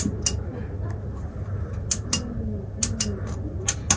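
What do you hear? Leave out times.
Illuminated push-buttons on a sleeper cabin's wall panel clicking as they are pressed, about a dozen sharp clicks, often in quick pairs, over a low steady hum.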